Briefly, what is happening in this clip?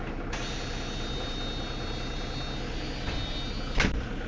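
Mercedes-Benz Citaro city bus engine idling steadily while the bus stands.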